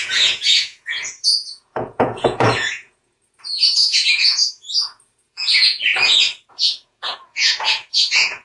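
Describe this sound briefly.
Birds chirping in quick, irregular high bursts.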